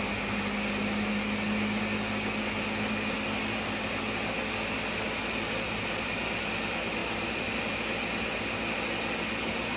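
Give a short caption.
Countertop blender running on its lowest speed setting, blending tomatoes and serrano chiles into a chunky salsa.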